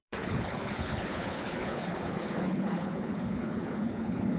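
Formation of jet aircraft flying over, a steady loud noise of jet engines that grows a little deeper after the middle. The sound drops out for an instant just after the start.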